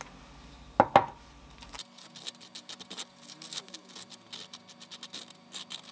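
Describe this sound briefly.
A knife spreading Dijon mustard thinly over a slice of whole-wheat bread: a run of short scraping strokes across the toast's surface.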